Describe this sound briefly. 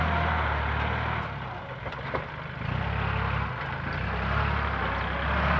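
Kubota compact tractor's diesel engine running under steady throttle as the tractor works loose dirt.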